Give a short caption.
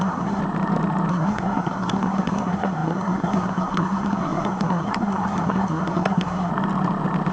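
Motorcycle engine idling steadily, with a few sharp ticks of raindrops striking the camera.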